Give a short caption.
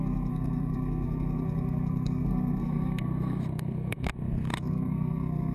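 Triumph Street Triple's inline three-cylinder engine idling steadily.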